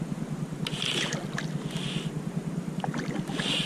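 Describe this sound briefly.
A hooked black drum thrashing at the surface beside a kayak: short splashes of water.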